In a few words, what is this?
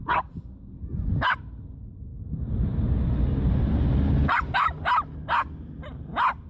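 dog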